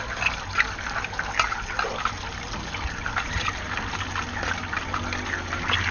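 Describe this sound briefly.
Steady gush of running water.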